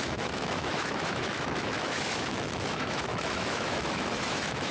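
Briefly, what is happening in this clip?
Loud, steady wind buffeting the microphone, a dense rushing noise with no clear pitch.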